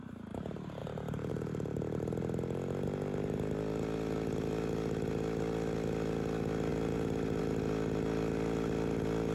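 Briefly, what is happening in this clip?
Ported Homelite Super XL Auto two-stroke chainsaw cutting through a log at full throttle, its pitch wavering as the chain loads up in the wood.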